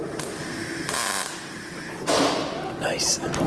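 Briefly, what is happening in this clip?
A hammer taps the steel arch flare along its clamped edge against the car's rear quarter panel. First come scattered single knocks.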